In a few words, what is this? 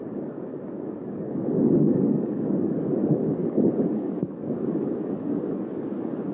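thunderstorm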